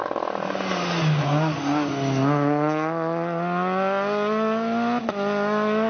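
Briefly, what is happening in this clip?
Rally car engines revving hard on a gravel stage, several passes one after another.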